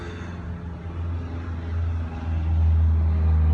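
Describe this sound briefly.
Low droning rumble of a running motor, with a hum that shifts in pitch.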